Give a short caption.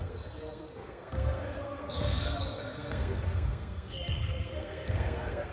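A basketball dribbled on a hardwood gym floor, with irregular low bounces, mixed with players' voices calling out, all echoing in a large hall.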